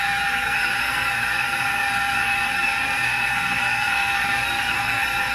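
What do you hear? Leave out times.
MiniScribe 2012 MFM hard drive running with a steady, high whine from its worn, noisy bearings while its heads seek back and forth through a seek test.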